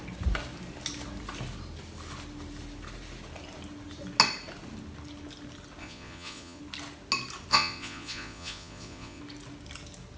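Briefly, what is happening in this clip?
Metal fork clinking and scraping against a bowl of coleslaw, with scattered sharp clinks.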